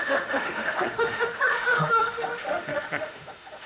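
A live audience chuckling and laughing, with many voices overlapping, dying away near the end.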